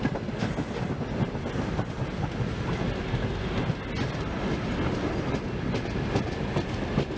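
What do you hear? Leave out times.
Freight train of hopper and open wagons rolling past close by: a loud, steady rumble with continuous clickety-clack of wheels over rail joints.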